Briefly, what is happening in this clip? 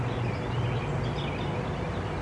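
Outdoor ambience: a steady low hum under scattered bird chirps.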